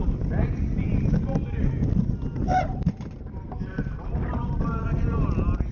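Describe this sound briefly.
Wind buffeting a bike-mounted camera's microphone and the cyclocross bike rattling over the course at race speed, with voices in the background throughout.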